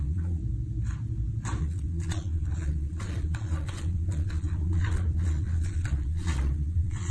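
Bare feet shuffling and stepping on foam floor mats, with uniform fabric swishing, during a taekwondo form: a quick irregular run of soft brushes and light taps over a steady low hum.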